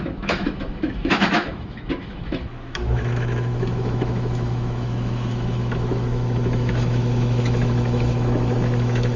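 Benchtop drill press motor starting about three seconds in and running with a steady hum while drilling out holes in a 4L60E transmission's steel valve-body spacer plate, then cutting off abruptly just before the end.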